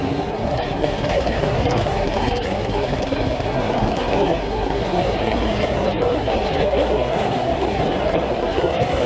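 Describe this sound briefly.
Racing kart's 9 hp engine running hard through a lap, a loud steady drone that hardly changes.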